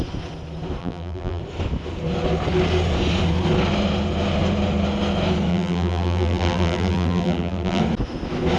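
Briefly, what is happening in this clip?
Kubota skid-steer loader's diesel engine running steadily, its pitch rising and falling as it works lifting hay bales, with a few knocks.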